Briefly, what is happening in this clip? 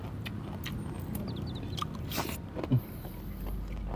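Close-up eating sounds: chewing, lip smacks and scattered clicks as dry smoked fish is torn apart by hand, over a steady low background rumble.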